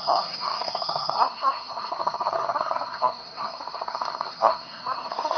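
Frogs calling at a night-time stream: trains of rapid croaking pulses, each about half a second to a second long, one after another, over a steady high-pitched drone.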